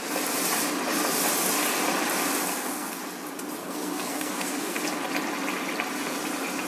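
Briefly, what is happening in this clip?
A poori deep-frying in hot oil in an iron kadai.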